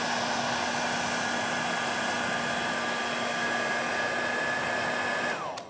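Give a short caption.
Hair dryer blowing steadily, a rushing of air with a motor hum and whine.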